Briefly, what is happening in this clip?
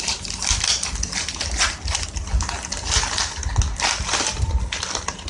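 Crinkling and crackling of a gold foil snack packet and its cardboard box being handled, the packet pulled and torn open.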